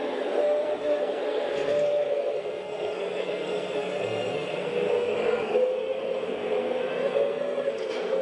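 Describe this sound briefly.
Hydraulic pump of a Huina (Kabolite) K970 1/14 scale RC excavator running continuously: a steady whine whose pitch dips and rises as the boom, arm and bucket are worked.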